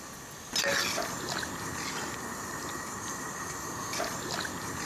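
A sharp metal knock with a brief ring just under a second in, then a perforated metal ladle stirring the watery chicken curry in a large aluminium pot: faint sloshing with small clicks.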